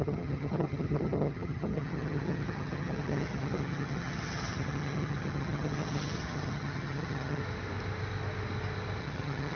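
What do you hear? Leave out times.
Wind buffeting the microphone over a steady low engine hum.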